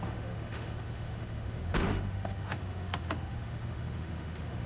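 Car engine idling with a steady low hum. About two seconds in there is a loud clunk, followed within the next second or so by a few sharp clicks.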